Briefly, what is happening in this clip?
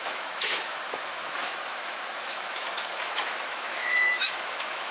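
Steady hiss from a stationary electric locomotive and its coupled carriage.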